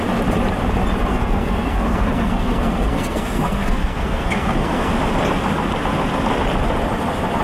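Shantui DH17C2 bulldozer's diesel engine running steadily under load as its blade pushes a heap of rock and soil.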